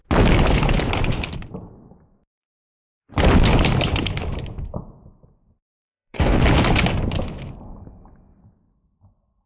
Sound effects > Natural elements and explosions
sounds of custom rock explosions as if someone is cracking the ground; destroying boulder or grabbing some building or boulder.